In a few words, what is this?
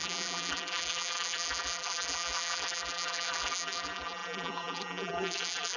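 paper towel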